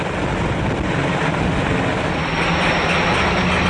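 Steady engine noise, like a vehicle or aircraft running, with a constant low hum; it cuts off abruptly at the end.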